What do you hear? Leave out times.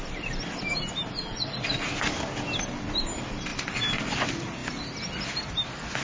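Pages of a large softcover photobook being handled and turned.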